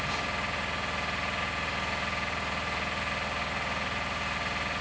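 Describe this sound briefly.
Diesel locomotive engine idling steadily while the train stands.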